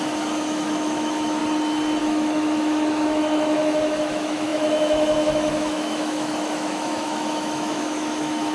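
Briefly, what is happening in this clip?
Laresar Evol3 robot vacuum running.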